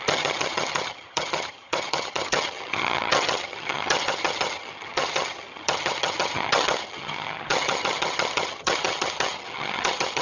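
AK-pattern rifle fitted with a muzzle brake/compensator firing quick strings of three to six shots, each string fast, with short pauses between strings. Every shot is sharp and echoes off the range.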